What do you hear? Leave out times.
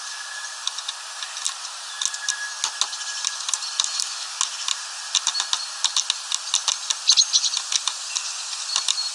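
Great tit pecking and hammering at seed on a plastic feeder, making irregular sharp taps and clicks, with a few faint high chirps.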